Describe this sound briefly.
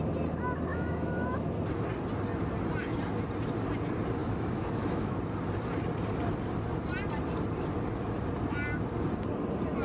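Steady, loud cabin noise of an Airbus A320-family airliner in flight.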